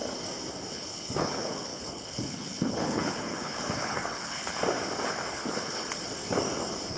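Neighbourhood consumer fireworks going off nearby: a string of about seven bangs at uneven intervals, each trailing off in a rolling echo.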